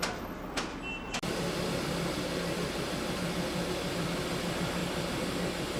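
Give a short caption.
Darjeeling Himalayan Railway coal-fired steam locomotive standing in steam.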